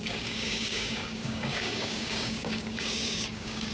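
A person breathing audibly through the nose while tasting whisky: three or four short, soft, airy breaths about a second apart.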